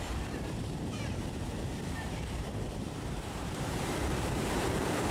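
Sea surf breaking and washing up a sandy shore, with wind buffeting the microphone as a low rumble; the wash swells louder about three and a half seconds in.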